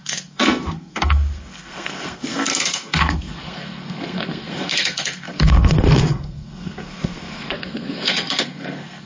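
Ratchet and socket being worked on exhaust header bolts: short bursts of ratchet clicks and metal tool clinks, with one louder knock about five seconds in.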